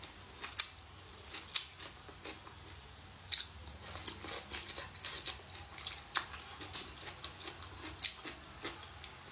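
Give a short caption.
A person chewing and biting soft, wet food (blistered green chili peppers and braised pork), with many irregular sharp mouth clicks and smacks.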